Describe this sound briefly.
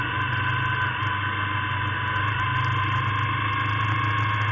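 Motorcycle engine running at road speed with wind noise.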